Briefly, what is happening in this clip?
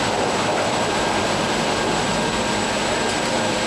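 Chairlift station machinery running: a steady mechanical hum and whine as the chairs travel through the station.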